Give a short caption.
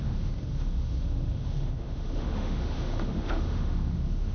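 Charter sportfishing boat's engines running with a steady low rumble, mixed with wind on the microphone.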